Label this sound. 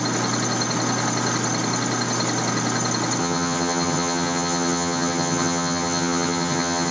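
lathe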